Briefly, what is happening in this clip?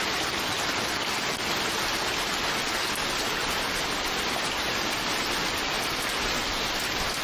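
Heavy downpour of rain, a dense steady hiss.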